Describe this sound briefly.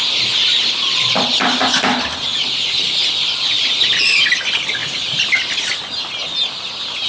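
A flock of hundreds of young chicks peeping constantly in a crowded poultry house, a dense, high, unbroken chorus of cheeps.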